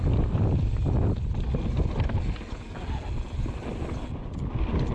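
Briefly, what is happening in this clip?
Wind buffeting the microphone over the steady rumble of a YT Jeffsy full-suspension mountain bike rolling fast down a dirt trail, with frequent short knocks and rattles from bumps.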